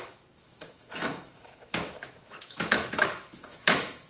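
Metal tools clattering and a toolbox drawer being worked, in about six sharp bursts spaced roughly a second apart.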